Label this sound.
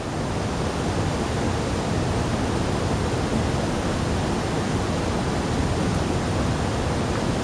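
stream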